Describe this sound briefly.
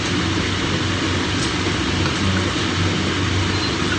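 Bacon strips frying in a nonstick pan: a steady sizzle with a few faint pops, over a steady low fan hum.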